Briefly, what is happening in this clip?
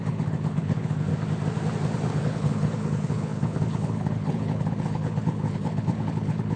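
2007 Ski-Doo GSX 600HO SDI snowmobile's two-stroke twin-cylinder engine idling steadily, its pitch holding even.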